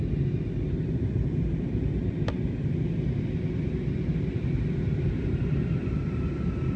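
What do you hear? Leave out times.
Steady cabin rumble of a jet airliner in flight, heard from a window seat: engine and airflow noise, unchanging throughout.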